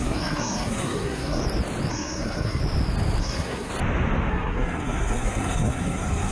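Whitewater of a creek rapid rushing loudly around a kayak running it, with wind and water buffeting the camera's microphone.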